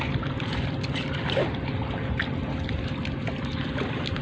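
Steady low mechanical hum with a thin, even tone above it and a few faint scattered clicks.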